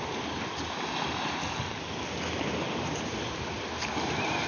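Small sea waves washing steadily onto a sandy, rocky shore.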